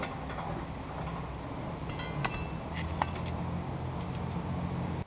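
Light metallic clinks and ticks as a metal rule is handled against a steel sawmill track rail, a few scattered taps, over a steady low rumble that stops abruptly near the end.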